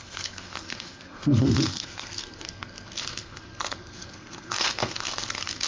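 Football trading card pack wrappers crinkling and tearing as packs are ripped open and the cards handled, a dense crackle that grows busier about four and a half seconds in. A short low thump about a second in.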